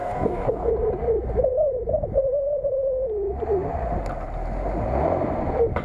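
Lada Niva 4x4 engine running under load as the car crawls across a grassy slope, its note wavering up and down, with a few sharp knocks.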